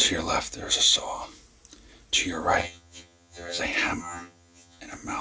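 A man whispering close to the microphone in several short phrases with pauses between them.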